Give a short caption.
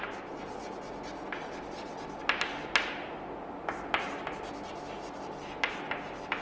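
Chalk writing on a chalkboard: faint, irregular taps and short scratches as the chalk forms letters.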